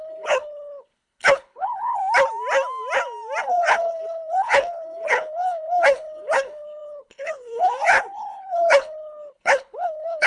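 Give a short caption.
Greyhounds rooing: long, wavering howls that slide slowly down in pitch, in several drawn-out rounds with short breaks between, at times two dogs together.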